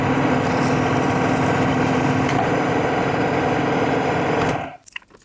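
Milling machine running with a tapping head in the spindle, driving a tap into a hole in a tool-holder block: a steady machine hum. It stops abruptly about five seconds in, with only faint clicks after.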